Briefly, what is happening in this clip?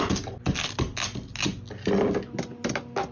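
Kitchen knife chopping a sweet potato on a wooden cutting board, a run of sharp irregular taps.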